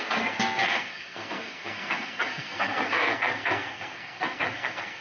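Dog panting close up in quick, breathy bursts.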